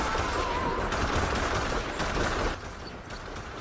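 Rapid rifle fire in a film soundtrack: a dense string of shots, loud for nearly three seconds and then thinner. A woman's high, wavering sung note fades out under the shots in the first second.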